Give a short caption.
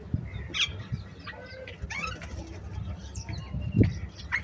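House crows giving scattered harsh caws while feeding, with a few bursts of wing flapping as birds take off.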